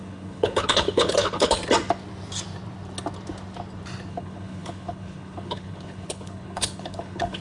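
Metal utensil clattering and knocking against a stainless-steel bowl: a busy flurry of knocks about half a second in, then scattered light clicks. Near the end a steady whine starts.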